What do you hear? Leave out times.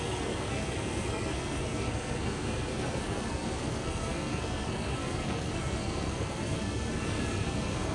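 Steady engine and airflow noise inside an aircraft cabin: a heavy low rumble with a few faint, steady whining tones above it, as the plane descends on final approach to the runway.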